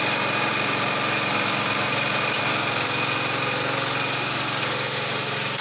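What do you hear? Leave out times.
An engine running steadily at idle.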